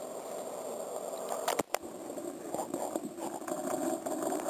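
Handling knocks and scraping against a white plastic tub, a few sharp knocks over a steady rushing noise.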